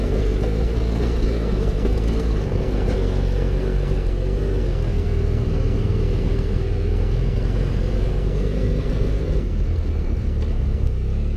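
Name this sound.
motorcycle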